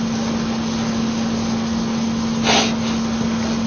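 Brazing torch flame hissing steadily as it is held on copper tubing, over a steady low hum, with one brief louder rush about three-quarters of the way through.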